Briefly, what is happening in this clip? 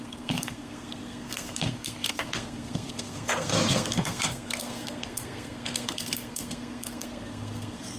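Plastic keycaps and parts of a disassembled IBM Model M keyboard being handled, with scattered light clicks and clatter and a couple of dull knocks.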